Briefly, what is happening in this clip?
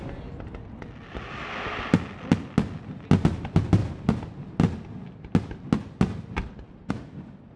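Aerial fireworks shells bursting.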